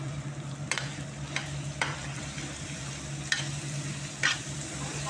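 Sliced potatoes and onions sizzling in ghee in a frying pan while being stirred, with a steady frying hiss. The stirring utensil knocks and scrapes against the pan about five times.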